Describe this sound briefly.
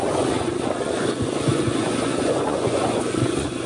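Small motorcycle engine running as the bike rides a rough dirt trail.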